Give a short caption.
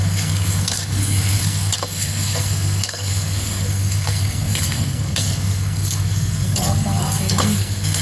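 Squid sizzling in a stainless steel pan while a metal utensil stirs it, scraping and clicking against the pan many times.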